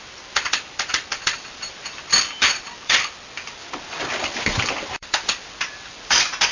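A string of light, irregular clicks and knocks from a scoped rifle being handled and aimed, with a denser run of clicks near the end.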